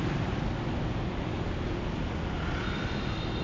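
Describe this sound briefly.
Steady road and traffic noise of a car driving through city streets: an even low rumble that does not let up.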